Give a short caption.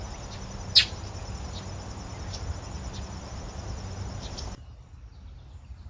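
Outdoor ambience: a steady, high, finely pulsing insect trill like crickets over a low background rumble.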